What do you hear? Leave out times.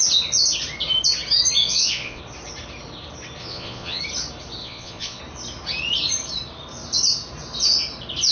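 Brimstone canary × greenfinch hybrid singing.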